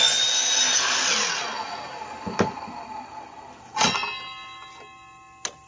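Electric compound miter saw starting up and cutting through a PVC pipe in one quick stroke, its motor then spinning down over a couple of seconds. A few sharp knocks follow as the pipe and the cut piece are handled.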